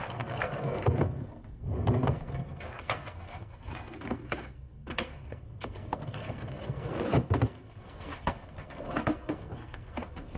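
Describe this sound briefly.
Skateboard wheels rolling over concrete, with several sharp clacks and knocks of the board hitting the ground.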